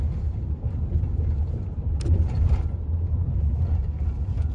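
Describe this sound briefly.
Steady low rumble of a moving car heard from inside the cabin.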